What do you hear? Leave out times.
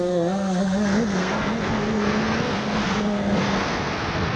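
Dirt bike engine ridden on an enduro track.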